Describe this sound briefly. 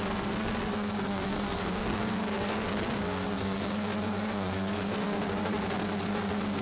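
A motor running steadily close to the microphone.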